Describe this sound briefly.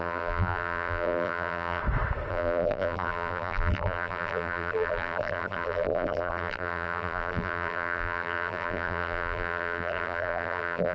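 Muffled underwater sound from a camera submerged in shallow sea water: gurgling and sloshing, with scattered sharp clicks and low thumps and a faint steady high tone.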